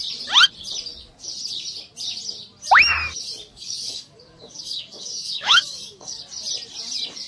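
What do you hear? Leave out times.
Birdsong: a steady chorus of fast, high chirps.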